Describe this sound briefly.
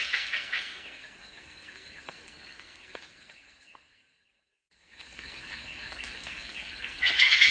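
Oriental pied hornbills calling.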